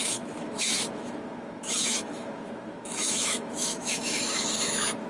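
O1 tool-steel knife blade slicing through a sheet of paper in about six short strokes, the last one the longest: a paper-cutting test of the edge's sharpness.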